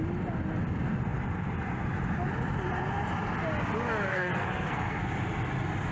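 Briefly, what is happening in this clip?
Steady road and engine noise inside a moving Mazda car's cabin.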